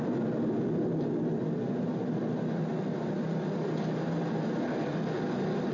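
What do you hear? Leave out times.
Steady, loud engine and traffic noise with no break or change.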